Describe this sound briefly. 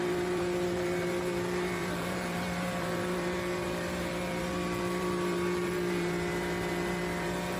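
Machinery of a running plantain-chip frying line: electric motors and conveyors humming steadily with a constant low drone and its higher overtones, swelling slightly now and then.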